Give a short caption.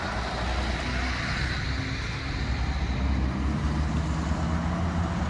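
Heavy fire-truck engines running as the apparatus drive slowly past in a line, a steady low engine drone.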